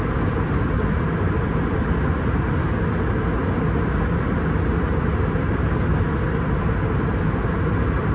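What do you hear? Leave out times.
Steady cabin noise of an Airbus A319-132 at altitude: the rush of air over the fuselage together with the hum of its IAE V2500 jet engines.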